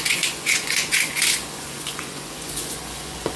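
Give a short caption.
Seasoning dispensed from a small hand-held plastic spice container over the pan.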